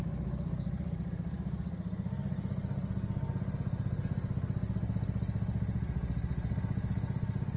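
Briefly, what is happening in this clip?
Gilera GX1 Sport mini bike engine idling steadily.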